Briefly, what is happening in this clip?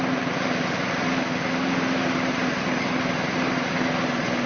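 Briggs & Stratton lawnmower engine running steadily with a broken flywheel key, which throws off its ignition timing.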